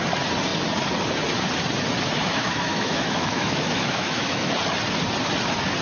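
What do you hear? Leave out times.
Electric commuter train running through floodwater over the tracks: a steady, loud rushing hiss of water spray thrown up by the wheels.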